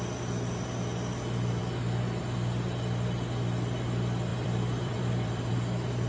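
Refrigeration compressor of a rolled-ice-cream cold-plate machine running with a steady low hum and a faint hiss.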